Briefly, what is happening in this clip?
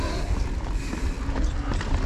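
Mountain bike ridden fast down a dirt forest trail, heard from an on-bike or helmet camera: wind rumbling on the microphone, tyres on dirt and the chain and bike rattling in quick knocks over bumps.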